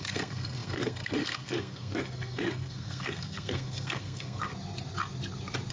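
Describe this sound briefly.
Teeth biting and chewing a hard, frosted block of ice.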